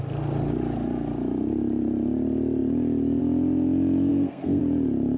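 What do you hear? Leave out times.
Honda XL250's air-cooled single-cylinder four-stroke engine running as the bike is ridden along a dirt trail, its pitch rising and falling with frequent brief, irregular drops in level.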